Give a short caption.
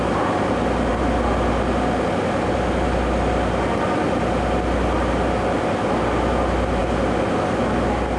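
The DMF31Z-G diesel generator engine of a Kani 24 generator car runs steadily with the train standing.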